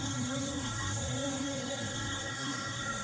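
Zenoah single-cylinder two-stroke gas engine of an Enforcer Stingray RC hydroplane running at a steady, held throttle, heard from on board, with water rushing past the hull.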